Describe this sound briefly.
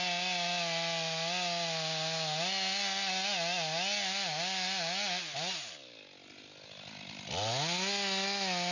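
Stihl MS 500i fuel-injected two-stroke chainsaw at full throttle, cutting into the trunk of a large pine, its pitch wavering under load.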